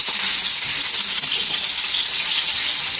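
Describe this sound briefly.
Tomato halves frying in a pan.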